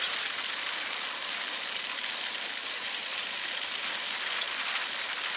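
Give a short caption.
Steady rushing wind on a bicycle-mounted camera's microphone, mixed with road and tyre noise, as a road bike rides at speed on a highway.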